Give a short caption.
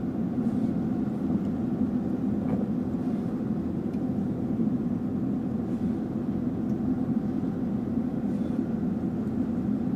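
Excavator's diesel engine idling steadily, heard from inside the cab.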